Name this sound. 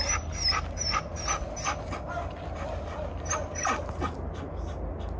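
dog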